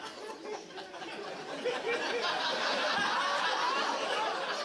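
Audience laughing, many voices together, swelling about one and a half seconds in.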